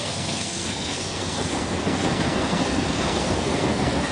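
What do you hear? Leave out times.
Brand-new BNSF GE diesel locomotives blow their air horn, a chord of several notes, in three blasts (long, short, long) on approach.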